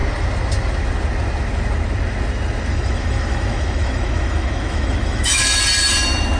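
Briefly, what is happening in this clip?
Diesel locomotive moving slowly, a steady low rumble with a faint engine note that rises gradually.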